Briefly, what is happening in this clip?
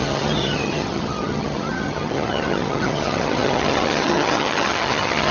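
Underwater sound of a scuba diver breathing.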